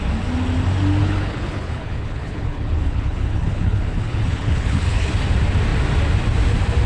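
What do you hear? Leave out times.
A minibus engine and road noise heard from inside the passenger cabin.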